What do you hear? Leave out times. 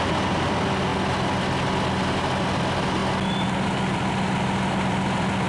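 Heavy diesel engines of fire engines idling steadily, a loud low running sound with a steady hum.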